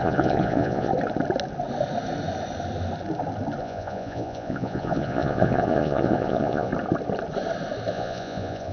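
Underwater ambience picked up by a submerged camera: a steady, muffled water noise with a dense fine crackle, swelling and easing a little.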